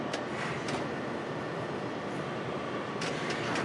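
Hydraulic system of a 1997 Adira QHA-6320 70-ton upacting press brake running steadily with a faint whine as the machine cycles. Brief clicking, hissing bursts come about half a second in and again near the end.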